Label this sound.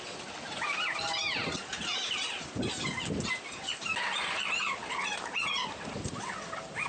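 cement float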